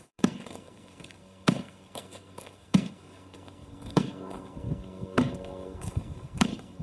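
Six sharp knocks, evenly spaced about a second and a quarter apart. A low steady hum comes in about four seconds in.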